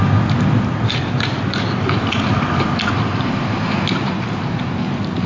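Close-up chewing of a mouthful of rice and tree-bean seeds (zawngtah), with a few sharp crunchy clicks spaced irregularly, roughly one every half second to second.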